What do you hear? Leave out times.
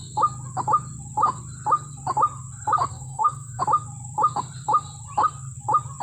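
White-breasted waterhen (ruak-ruak) call.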